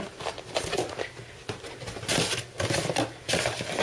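Cardboard packaging being handled: irregular rustles, scrapes and light clicks from the box and its flaps, in short bursts separated by pauses.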